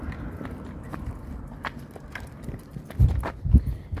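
Footsteps on a paved street, a light irregular click about every half second to second, with a few low thumps in the last second.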